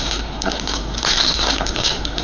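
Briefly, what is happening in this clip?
Foil Yu-Gi-Oh! Maximum Crisis booster pack wrapper crinkling and tearing as it is torn open by hand, an irregular crackle throughout.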